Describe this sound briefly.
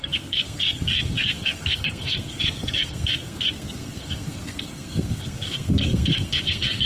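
Mice scrabbling and knocking against a plastic bucket, with short repeated trains of rapid high chirping.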